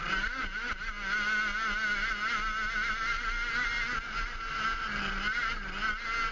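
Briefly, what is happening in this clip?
Ice kart engine heard from the driver's seat, running at full throttle. Its pitch drops and climbs again many times through the lap as the throttle is eased for the bends and reopened.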